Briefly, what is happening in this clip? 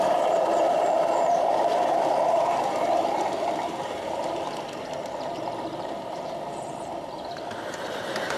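G-scale model train, a small steam-outline locomotive hauling a string of stone-loaded tipper wagons, running on garden track: a steady whirring rumble of motor and wheels with quick clicks over the rail joints.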